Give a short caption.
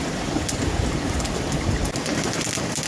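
Handling sounds of a raw venison leg being seasoned and larded with bacon strips on a wooden cutting board. Scattered sharp clicks and taps sound over a steady outdoor background.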